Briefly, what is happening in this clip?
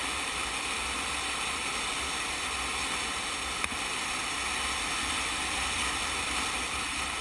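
Sport motorcycle riding at a steady cruising speed: the engine runs evenly under a constant rush of wind and road noise on the bike-mounted camera, with a low rumble throughout.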